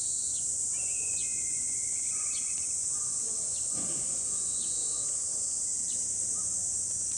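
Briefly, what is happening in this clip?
Steady high-pitched drone of insects, with a few faint clicks.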